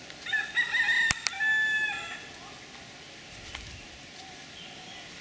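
A wild rooster (feral Hawaiian junglefowl) crowing once, a call of about two seconds starting about half a second in, with two sharp clicks partway through it.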